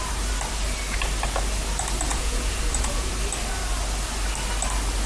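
Scattered sharp clicks of a computer mouse, some in quick pairs, over a faint steady low hum.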